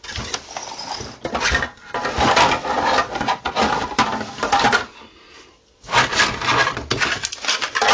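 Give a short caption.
Large hollow 3D-printed plastic parts clattering and knocking against each other and the cardboard box as they are rummaged through and lifted out.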